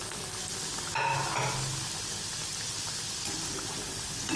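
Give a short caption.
Maida pastry deep-frying in hot oil in a kadai, a steady sizzle throughout.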